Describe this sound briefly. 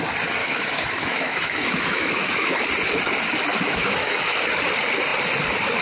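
Water spilling over a broken plastic pipe into a ditch.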